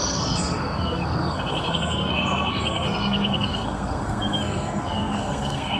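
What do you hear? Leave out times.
Songbirds singing short repeated trilling phrases, one after another, over a steady rushing background.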